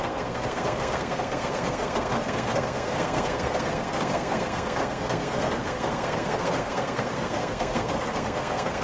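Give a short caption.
Rain drumming steadily on a parked car's roof and windshield, heard from inside the cabin.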